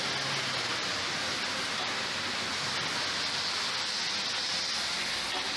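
Steady, loud rushing noise with no clear pitch, and a couple of faint clicks.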